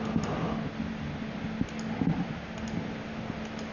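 A handful of faint, scattered clicks of a computer mouse, over a faint steady hum.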